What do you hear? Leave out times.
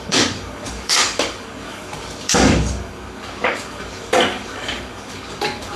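Plastic oil bottles being handled and set down on a wooden kitchen worktop: a series of knocks and clunks.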